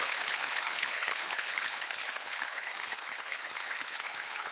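Audience applauding steadily: many hands clapping, loudest at the start and easing off a little.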